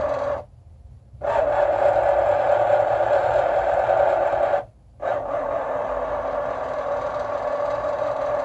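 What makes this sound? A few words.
motor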